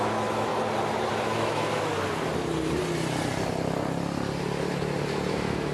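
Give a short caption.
Busy road traffic on a multi-lane bridge, with cars, buses and motorcycles passing close by in waves.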